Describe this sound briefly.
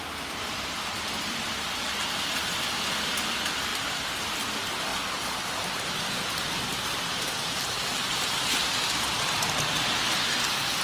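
Standard Gauge tinplate toy trains, among them an Ives 3243 set, running on three-rail metal track: a steady rushing rumble of wheels and motor that swells several times as a train passes close by.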